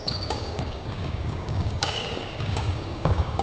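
Badminton rally: several sharp racket hits on the shuttlecock, the loudest about two seconds in, with short sneaker squeaks on the hardwood court, over the low hum of a large gym.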